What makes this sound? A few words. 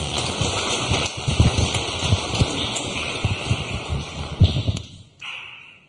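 applause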